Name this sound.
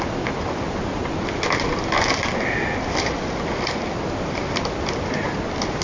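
twigs snapping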